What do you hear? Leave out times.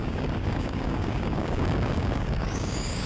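Motorcycles riding at speed: steady engine and exhaust noise mixed with heavy wind buffeting on the microphone.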